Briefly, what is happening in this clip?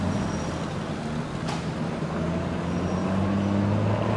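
Lamborghini Urus twin-turbo V8 engines accelerating, the revs rising and falling.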